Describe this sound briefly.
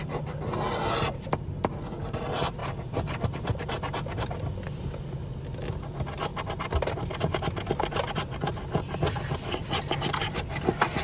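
Scratch-off lottery ticket being scratched: rapid, continuous scraping strokes rubbing the coating off the play area.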